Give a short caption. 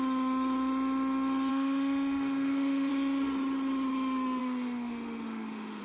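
Hirobo EC-135 scale RC helicopter whining steadily.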